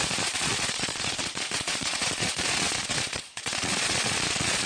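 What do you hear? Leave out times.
Fireworks going off.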